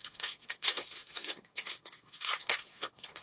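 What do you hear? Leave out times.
Foil wrappers of Bowman baseball card packs crinkling and tearing as they are ripped open by hand, in irregular bursts of rustling with short quiet gaps between.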